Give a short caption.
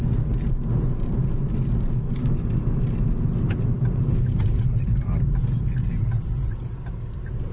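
Car driving, heard from inside the cabin.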